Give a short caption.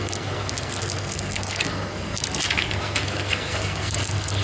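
A wet cast net being dragged through shallow water and mud onto a bank: sloshing, squelching and small splashes with scattered crackles, over a steady low hum.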